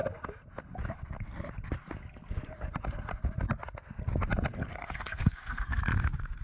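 Water splashing and gurgling around a camera at the water's surface, with many quick knocks and rubbing as the camera bumps against the diver's gear.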